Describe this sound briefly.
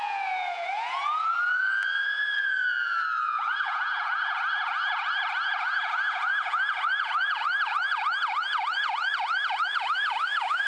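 Fire engine siren sounding on an emergency run.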